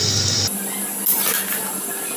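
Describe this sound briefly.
Wooden spatula stirring mutton and liver pieces in a metal kadhai, with a few short knocks and scrapes against the pan.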